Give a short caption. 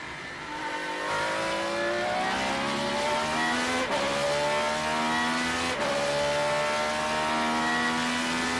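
Ferrari 333SP's 4.0-litre naturally aspirated V12 heard from the cockpit, running at high revs through upshifts.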